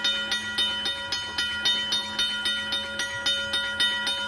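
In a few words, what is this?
crossing bell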